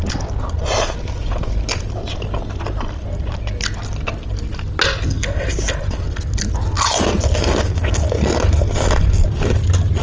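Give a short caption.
Close-miked chewing and slurping of spicy Maggi instant noodles: wet mouth smacks and small irregular clicks throughout.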